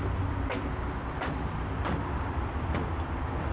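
Footsteps on a wooden boardwalk, five even steps at a walking pace, over a steady low rumble.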